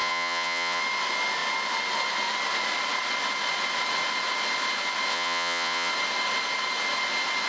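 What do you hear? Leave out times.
Asus ESC4000 G2 2U server's cooling fans running very loud.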